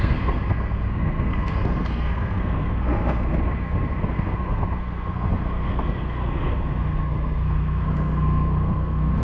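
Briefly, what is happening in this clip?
Engine drone and road noise heard from inside a moving vehicle.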